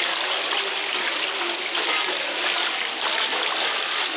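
Knee-deep floodwater splashing and sloshing as an improvised plank boat is pushed through it by people wading, with many small irregular splashes.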